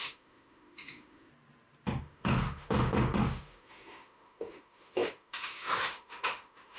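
Knuckles knocking on a painted wall, sounding it out. A quick run of about five loud knocks comes about two seconds in, followed by softer, spaced knocks.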